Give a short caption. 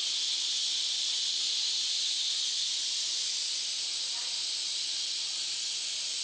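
Steady, loud hiss of compressed air rushing through an adjustable air-atomizing spray nozzle as it sprays a fine mist.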